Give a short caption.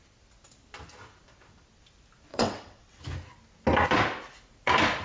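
Wooden boards knocking and clattering on a wooden workbench as a dowelled butt joint is wiggled apart and the pieces are set down. The knocks are scattered.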